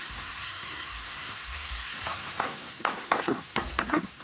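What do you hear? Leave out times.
Shredded ginger stirred in a very large metal pot of hot, sizzling liquid with long metal ladles and spatulas.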